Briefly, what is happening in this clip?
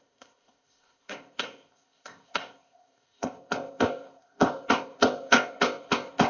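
Pliers used as a hammer, knocking a cable clip into a wooden table top to hold down a motor's power cord. A few separate knocks.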